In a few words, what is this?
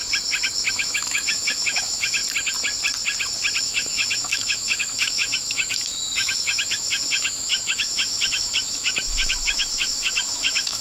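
insects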